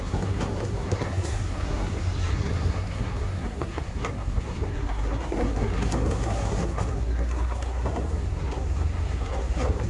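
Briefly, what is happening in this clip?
Heavy diesel earthmoving machinery running steadily, with rock crunching and clattering throughout.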